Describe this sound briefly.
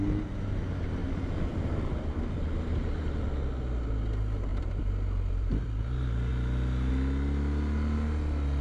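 BMW R1250's boxer-twin engine heard from the bike while riding under throttle, its pitch rising and falling several times as it accelerates and changes gear.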